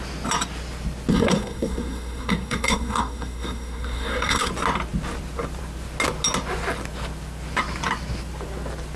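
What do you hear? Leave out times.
Metallic clinks and clicks of a wrench working the brass valve retaining nuts on a YELLOW JACKET BRUTE II refrigeration charging manifold as they are loosened, with knocks as the manifold is shifted on the work surface. The clicks come irregularly, a few strong ones at a time.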